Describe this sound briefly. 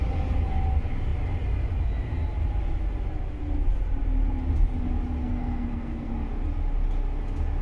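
Route bus on the move, heard from on board: a steady low rumble of engine and road noise, with the engine note shifting in pitch now and then.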